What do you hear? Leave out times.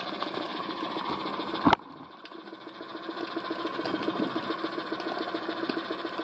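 Boat engine running, heard underwater.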